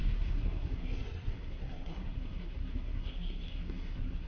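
Ashok Leyland GSRTC bus engine and drivetrain running, a steady low rumble heard inside the driver's cab as the bus moves slowly in traffic.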